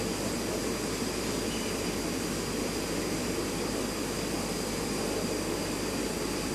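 Steady hum and rush of an aquarium air pump with the sponge filter bubbling, unchanging throughout.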